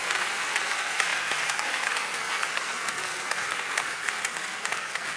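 Crowd in a hall applauding, a dense steady patter of many hands clapping that eases slightly toward the end.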